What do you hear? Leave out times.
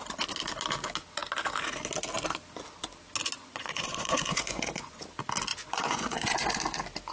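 LED floodlight being reassembled by hand: irregular clicks, knocks and rattles of its front frame and housing parts being handled and fitted, with a quieter stretch early on.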